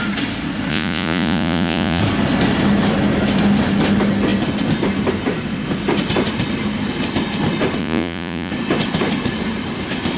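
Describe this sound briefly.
Diesel locomotive hauling an intercity passenger train approaches and passes close by.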